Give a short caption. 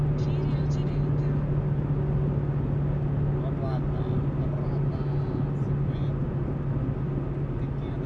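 Car engine and road noise heard inside the cabin at highway speed.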